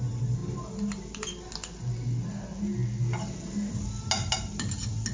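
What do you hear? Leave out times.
Butter sizzling as it melts in a hot nonstick frying pan, with a spoon tapping and scraping it across the pan.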